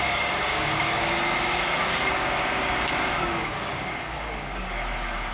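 Caterpillar C13 diesel engine of a concrete mixer truck, heard from inside the cab, revving up as the RPM switch is held, holding at raised revs, then dropping back toward idle after a sharp click about two and a half seconds in.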